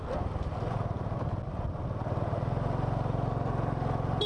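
Motorbike engine running steadily on the move. A horn beeps twice, short, near the end.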